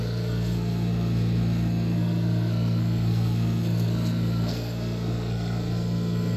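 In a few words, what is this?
faucet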